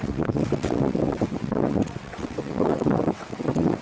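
Wind buffeting the camera microphone in irregular gusts, a low rumbling noise that rises and falls.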